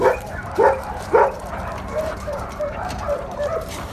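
A dog barking three times in quick succession, about half a second apart, then making quieter short whines.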